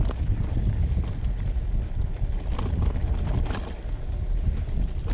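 Mountain bike (a Trek X-Caliber 9 29er) rolling over a rough dirt and rock trail: a steady heavy rumble of tyres and frame vibration mixed with wind on the microphone. Sharp clicks and rattles come as the bike hits bumps, a few times in the second half.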